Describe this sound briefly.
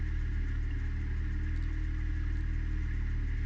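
Mariner outboard motor running steadily at an even, unchanging pitch while driving a small cruiser along under way.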